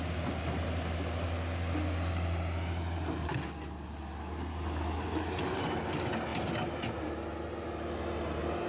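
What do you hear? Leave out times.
Electric drive motors of a Huina 1550 radio-controlled excavator working its boom, arm and bucket.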